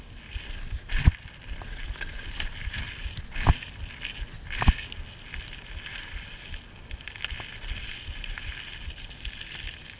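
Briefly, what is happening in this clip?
Mountain bike descending a dirt trail at speed: a steady rumble of knobbly tyres on dirt and wind on the camera microphone, broken by sharp knocks and rattles as the bike hits bumps.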